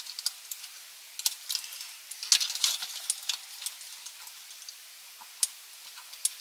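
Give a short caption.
Small hand tools, a screwdriver and pliers, clicking and tapping against the plastic case and mechanism of a Philips N2234 cassette recorder: scattered light ticks, with a few sharper clicks.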